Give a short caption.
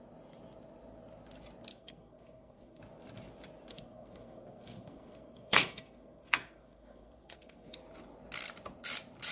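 Socket ratchet clicking as it turns the exhaust mounting bolts on a Yamaha QT50 moped.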